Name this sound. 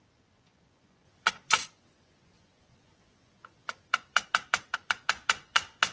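lock core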